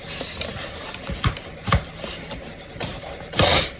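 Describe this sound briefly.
Paperback book pages being handled and turned by hand.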